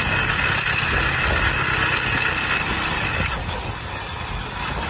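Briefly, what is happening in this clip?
Hero Splendor motorcycle's single-cylinder four-stroke engine running steadily while riding, heard from the rider's seat with road and air noise.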